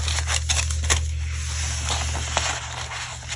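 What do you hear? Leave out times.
Paper pages and cards in a handmade junk journal being handled: soft, irregular rustling, sliding and light taps as cards are tucked into a pocket and pages are lifted and turned.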